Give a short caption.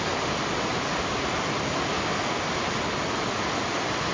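Waterfall swollen with spring snowmelt, heavy white water pouring over rock ledges in a steady, loud rush.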